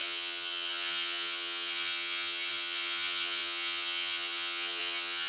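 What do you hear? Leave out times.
Shop vacuum running steadily, drawing air through a long flexible hose to suck live bees off the log into a burlap-filtered water-bottle collector. It makes a constant whine over a strong hiss.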